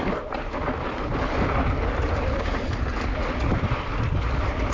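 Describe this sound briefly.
Mountain bike descending a dry, dusty dirt trail at speed: wind buffeting the microphone over the tyres running on loose dirt, with scattered clicks and knocks from the bike over bumps.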